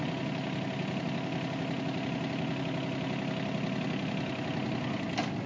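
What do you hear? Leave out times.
Nissan N230 mini excavator's three-cylinder diesel engine running steadily while the boom, arm and bucket are worked hydraulically, its note dipping a little under load a couple of times.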